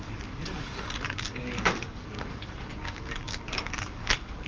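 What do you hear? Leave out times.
Clay poker chips clicking against one another as a player handles her chip stacks: scattered sharp clicks at irregular intervals over a low steady room hum.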